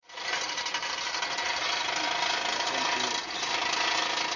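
Coal forge blower running steadily, a whine over air rushing through the burning coals, with scattered small crackles.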